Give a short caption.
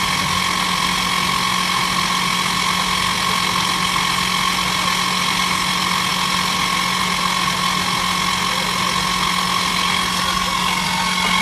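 Electric motor driving a potter's wheel, running with a steady hum and whine.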